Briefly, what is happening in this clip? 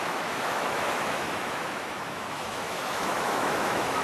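Ocean surf breaking on a sandy shore.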